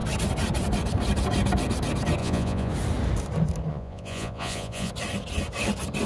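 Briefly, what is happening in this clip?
Paintbrush scrubbing paint onto paper taped to an easel: runs of quick back-and-forth scratchy strokes, broken by brief pauses several times.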